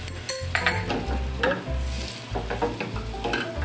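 Beaten egg sizzling as it is poured into a hot oiled frying pan, with a spoon scraping and clinking against the glass bowl it comes from.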